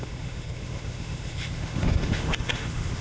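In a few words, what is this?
airboat engine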